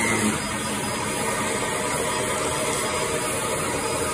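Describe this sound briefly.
Upright bagless vacuum cleaner running over carpet: a steady motor whine over the rush of suction.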